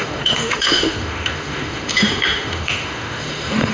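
Metal fork and chopsticks clinking against a plate as they are put down: several sharp, ringing clinks, the loudest just under a second in.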